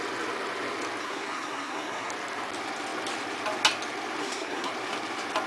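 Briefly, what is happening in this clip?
Dal sizzling steadily in hot oil in a stainless steel pot.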